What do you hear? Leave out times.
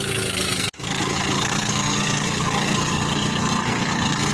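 Engine-powered rice thresher running steadily at constant speed.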